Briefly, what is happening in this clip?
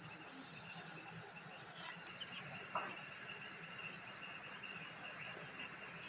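Steady, high-pitched chorus of insects droning without a break, with a couple of faint short calls over it.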